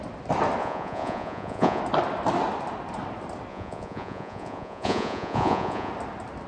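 Padel rally: the ball popping off solid padel rackets and bouncing on the court. A series of sharp hits, irregularly spaced about a second apart, each echoing in a large indoor hall.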